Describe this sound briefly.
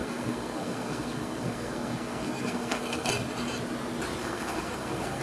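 A 3 mm carving tool slicing grooves in walnut by hand.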